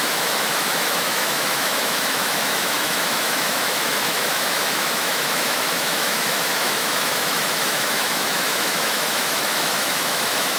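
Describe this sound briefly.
Steady rush of whitewater rapids, a swollen river churning and pouring over rocks.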